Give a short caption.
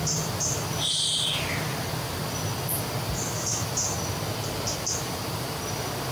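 Forest insects chirping in short high bursts.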